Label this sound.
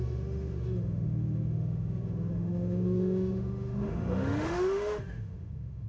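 car engine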